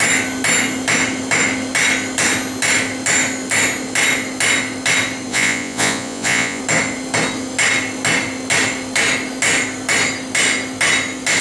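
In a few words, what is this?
hammer on anvil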